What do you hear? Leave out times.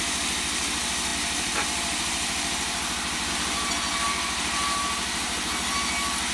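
Large sawmill band saw running steadily while slabs of wangkal wood are sawn into boards, a continuous machine drone.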